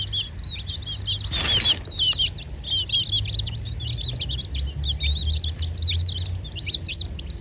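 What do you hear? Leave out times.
A group of young domestic chicks peeping continuously, many high, downward-sliding cheeps overlapping one another.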